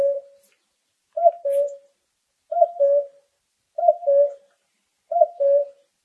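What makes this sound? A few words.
cuckoo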